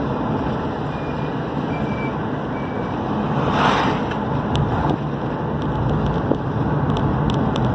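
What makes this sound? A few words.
vehicle interior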